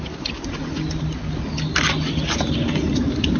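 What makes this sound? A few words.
toy handling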